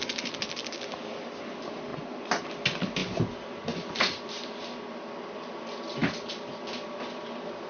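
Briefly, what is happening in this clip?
Handling and movement noise in a small room.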